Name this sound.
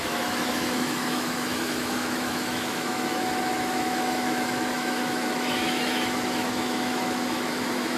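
air blower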